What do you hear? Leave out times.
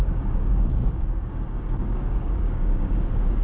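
Car driving along a city street: steady low road rumble and tyre noise.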